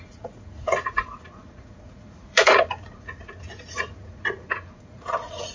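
Scattered light clicks and rustles of toys being handled by hand, with one louder handling sound about two seconds in.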